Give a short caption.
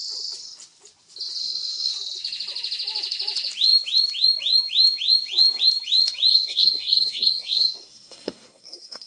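Birds chirping with short high calls.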